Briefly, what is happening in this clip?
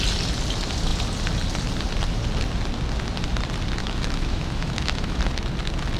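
Rain and a wet city street.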